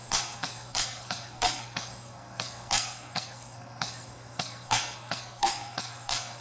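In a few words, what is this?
airsoft gun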